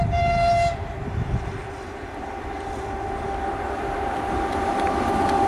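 ChS2T electric locomotive giving a short, high-pitched horn note about a second long near the start, then the rising rumble and hum of the locomotive and its passenger train approaching, growing steadily louder.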